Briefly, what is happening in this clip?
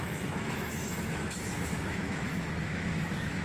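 Freight train of open-top wagons passing close by: a loud, steady racket of steel wheels on the rails and the wagons rattling.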